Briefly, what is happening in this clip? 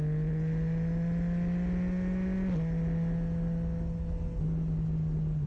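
Yamaha Tracer 900 GT's three-cylinder engine, freshly retuned with Woolich on a dyno, heard through its Akrapovic exhaust while riding.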